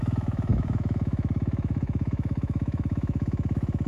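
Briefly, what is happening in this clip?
A Yamaha YZ250F's single-cylinder four-stroke engine running at low revs with a steady pulse as the dirt bike rides slowly.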